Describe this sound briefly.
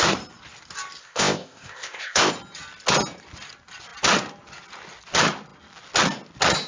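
Rifle fire in a practical shooting stage.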